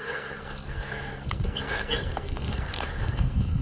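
Wind rumbling on a handheld camera's microphone, growing louder toward the end, with handling noise and the crunch of footsteps on sand and twigs.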